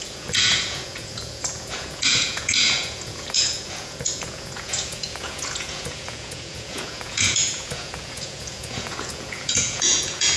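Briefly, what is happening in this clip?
Metal fork and knife clinking against a ceramic plate while cutting and picking up food. The sharp clinks come at irregular intervals, each ringing briefly.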